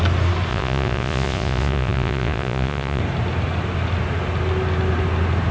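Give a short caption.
Steady low rumble of a Boeing 737's jet engines at taxi power.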